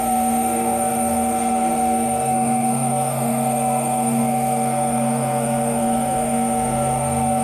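Wood lathe running steadily at speed, its motor giving an even whine made of several steady tones, while a paper towel is held against the spinning padauk spatula to burnish in the linseed-oil finish. A lower hum joins about two seconds in.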